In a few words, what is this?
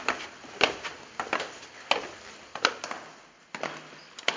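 footsteps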